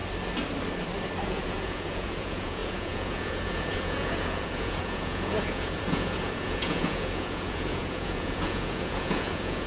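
Cable extrusion line running in a wire and cable factory: a steady mechanical drone with a low hum underneath. A few sharp clicks stand out about six and seven seconds in.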